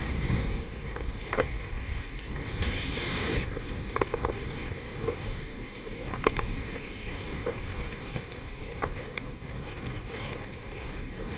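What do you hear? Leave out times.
Gale-force wind and breaking seas rushing around a small sailboat running downwind, a steady roar of wind and water with scattered sharp knocks through it.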